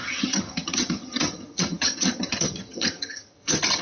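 Poker chips clicking and clacking as they are handled at the table: a run of sharp, irregular clicks with a brief pause a little after three seconds in.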